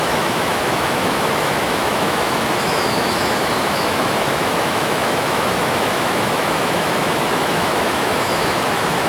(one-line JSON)
{"title": "埔里鎮桃米里, Nantou County - Swallow sounds", "date": "2015-08-13 06:07:00", "description": "Swallow sounds, Traffic Sound, The sound of water streams\nZoom H2n MS+XY", "latitude": "23.94", "longitude": "120.93", "altitude": "464", "timezone": "Asia/Taipei"}